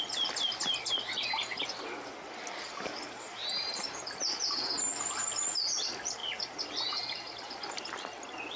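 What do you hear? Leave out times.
Forest songbirds singing and calling, a busy mix of high chirps and trills.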